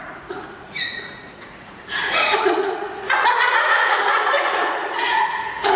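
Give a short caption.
Several young women laughing together.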